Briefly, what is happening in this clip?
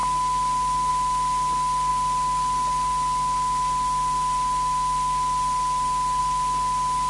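Steady 1 kHz test tone: the signal generator's modulation demodulated and played through the TTI TCB565 CB radio's loudspeaker on receive.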